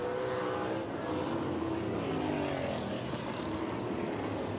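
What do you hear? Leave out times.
Winged sprint car engines running hard on a dirt oval, their pitch rising and falling again and again as the cars lap.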